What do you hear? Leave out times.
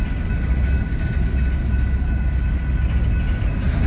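Empty coal cars of a slow freight train rolling past, a steady rumble of wheels on rail, with a thin steady high tone running through it.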